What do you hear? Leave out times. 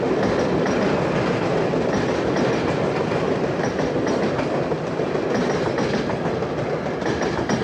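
Freight wagons loaded with steel pipes rolling past: a steady rumble of wheels on rail with repeated clicks over the rail joints.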